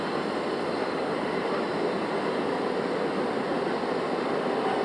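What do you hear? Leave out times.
Train passing on the line, a steady rolling noise of wheels on rails with no breaks.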